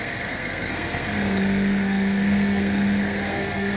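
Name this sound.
concrete vibrator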